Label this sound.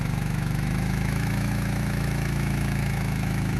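excavator engine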